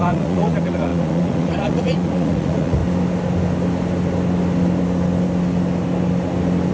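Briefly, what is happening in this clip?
Motorboat engine running at a steady, unchanging speed, a constant low drone over the rush of river water past the hull.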